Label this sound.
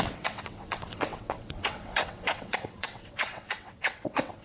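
kisses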